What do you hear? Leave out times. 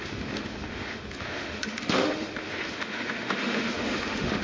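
Mountain bike rolling fast down a dirt singletrack: tyres crunching over dirt and the bike rattling over bumps.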